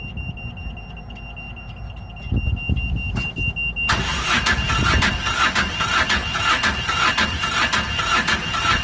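Westerbeke 12-D diesel engine turned over by its starter for about five seconds, a fast rhythmic churning at roughly three to four beats a second that never catches. The owner takes the failure to start for no electricity reaching the new glow plugs. Before the cranking a steady high-pitched buzz sounds, which he calls "that buzz, that beeping".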